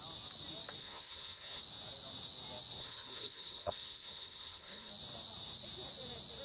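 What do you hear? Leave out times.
Steady, high-pitched insect chorus with a fast, even pulse.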